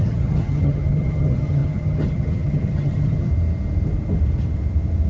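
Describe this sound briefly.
Passenger-cabin ambience of an SOB Traverso (Stadler FLIRT RABe 526) electric multiple unit: a deep steady rumble and hum with a thin, steady high-pitched whine over it.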